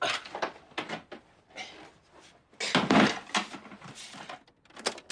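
Rustling and handling noises as a recording device is picked up and set down, loudest a little past the middle, then a few sharp clicks near the end as its record button is pressed.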